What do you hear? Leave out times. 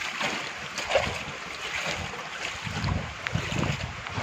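Steady hiss of rain falling on wet gravel and garden, with gusts of wind rumbling on the phone microphone and scattered sharp ticks of drops.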